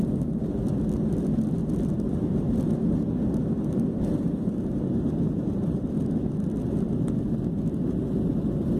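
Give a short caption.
Jet airliner's engines at takeoff thrust heard from inside the passenger cabin.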